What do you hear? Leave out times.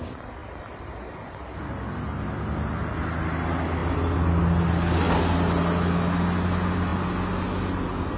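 Aircraft flying low overhead on its landing approach.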